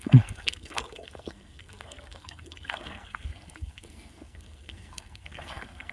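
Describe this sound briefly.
Water sloshing and trickling as a person wades chest-deep and hauls a gill net up out of the water, the net streaming water.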